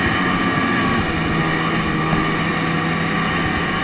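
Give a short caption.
Snowmobile engine running under way, heard from on board the sled, its pitch rising and falling gently with the throttle.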